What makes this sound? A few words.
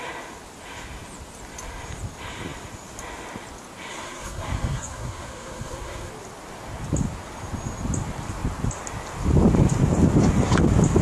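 footsteps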